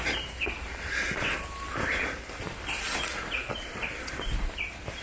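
Footsteps on a dirt forest trail scattered with leaf litter, irregular crunches and clicks, with birds chirping in short calls.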